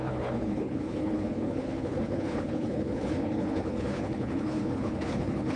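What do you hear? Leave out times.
Ducati Desmosedici GP3 990 cc V4 MotoGP race engine running on its open racing exhausts, held at a steady idle while it warms up.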